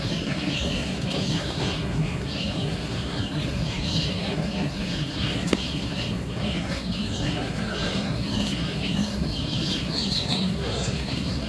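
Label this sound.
birds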